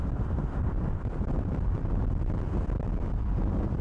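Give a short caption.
G-Moto Cross X PRO 125 cc fuel-injected moped running steadily while riding, under a low rumble of wind on the microphone.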